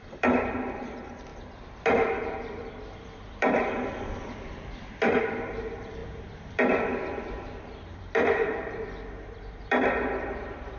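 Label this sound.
metronome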